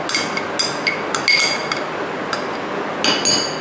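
Spoon and glass dishes clinking as they are handled and set down: a series of sharp clinks with brief ringing, the loudest about one and a half seconds in.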